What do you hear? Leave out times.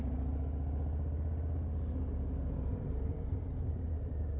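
Harley-Davidson Low Rider ST's Milwaukee-Eight 117 V-twin engine running as the bike is ridden at low speed, heard from the rider's seat. It holds a steady low note for most of the time.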